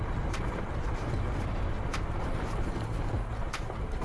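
Bajaj Dominar 400's single-cylinder engine running at low speed over a rough dirt track, heard as a dense low rumble mixed with wind on the helmet microphone. A sharp click comes roughly every second and a half.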